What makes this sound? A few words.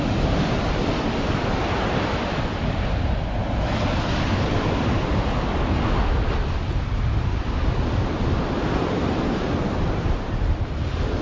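ocean waves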